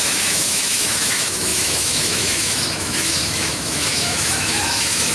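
Steady background hiss, with no clear single event.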